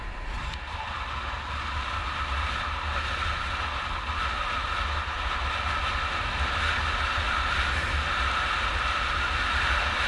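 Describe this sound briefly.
Yamaha 600 cc single-cylinder dirt bike engine running steadily while riding, with heavy wind rumble on the microphone.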